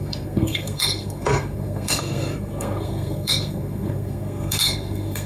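Metal spoon clinking and scraping against a glass bowl and a metal baking tin as thick meat sauce is spooned out: about half a dozen separate knocks, over a faint steady low hum.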